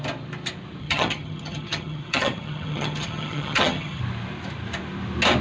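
Jeep-type door lock on a sheet-metal sidecar door being worked by hand: a few small metal clicks, then four sharp latch clacks about a second or so apart, the last two the loudest. A vehicle engine runs low underneath from about halfway.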